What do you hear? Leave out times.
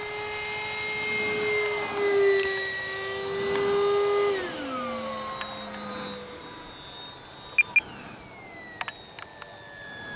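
The 64 mm electric ducted fan of a TechOne Neptune RC flying wing whines steadily at speed.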